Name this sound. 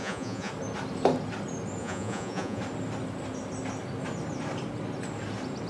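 dog brush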